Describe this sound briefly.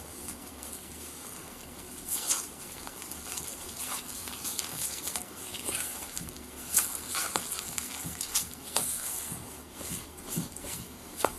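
Silicone spatula stirring flour, oil and water in a stainless steel mixing bowl, in irregular scraping strokes with light clicks against the metal, as the mix comes together into a sticky, shaggy bread dough.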